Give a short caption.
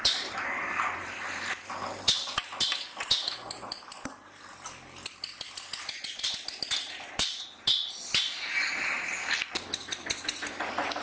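Construction-site work noise: irregular sharp knocks and clicks.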